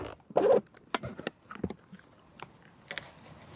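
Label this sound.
handling noise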